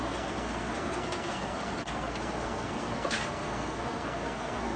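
Steady machinery hum and room noise at a fish-cutting counter, with one brief sharp noise about three and a half seconds in.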